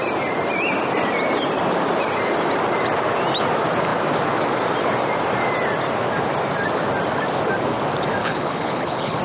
Wenderholm Regional Park, New Zealand - Dotterals
Waiwera, New Zealand, 6 September 2008